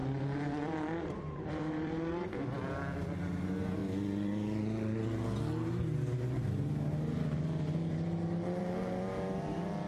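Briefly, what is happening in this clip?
Rally car engines revving hard as the cars accelerate along a wet street stage, the pitch climbing again and again and dropping briefly at each gear change.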